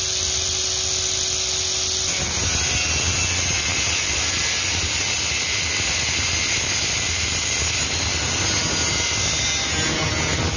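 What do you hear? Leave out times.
Angle grinder with a cut-off disc cutting through the thin steel shell of an empty refrigerant cylinder: a loud, steady grinding screech.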